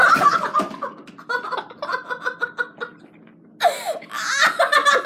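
Kids laughing hard in loud bursts, with a run of rapid ha-ha-ha pulses in the middle and another loud burst of laughter near the end.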